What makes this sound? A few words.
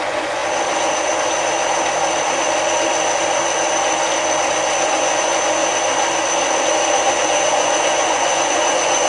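lathe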